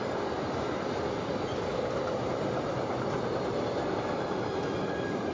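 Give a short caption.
Long freight train of tank wagons rolling past.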